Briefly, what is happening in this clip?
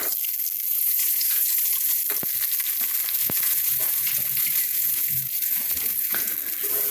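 Cut yard-long beans sizzling steadily as they deep-fry in hot oil in a wok.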